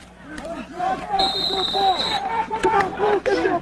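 A referee's whistle blows one steady shrill note for about a second, starting about one and a half seconds in, over voices talking.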